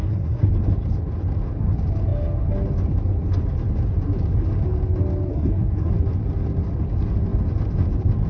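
Car cabin noise while rolling slowly along a gravel road: a steady low rumble of engine and tyres on gravel.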